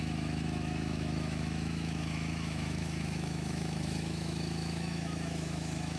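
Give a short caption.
Engine of a lifted Dynamark lawn tractor running hard as the mower is driven through mud.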